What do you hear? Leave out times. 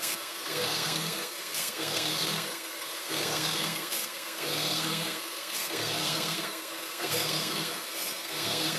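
An X3 small mill's four-flute variable-flute AlTiN end mill cutting 6Al-4V titanium with the spindle running.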